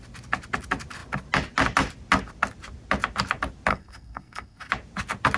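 Foam sponge brush dabbing black paint onto a thin laser-cut birch wood panel lying in an aluminium foil pan: quick, irregular light taps and clicks, several a second.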